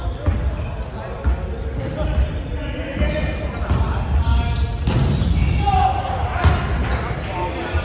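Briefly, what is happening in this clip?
A basketball bouncing on a wooden court during play, with players' voices calling out, echoing in a large sports hall.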